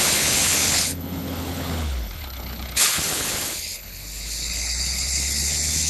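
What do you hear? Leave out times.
Airman PDS185 towable air compressor running on its 4-cylinder Isuzu diesel, with a steady engine note and a strong hiss of air.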